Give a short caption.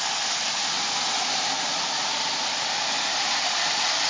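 Lionel and Marx O-gauge electric toy trains running on tubular three-rail tinplate track: a steady mix of motor hum and metal wheels clattering on the rails, swelling a little as trains pass.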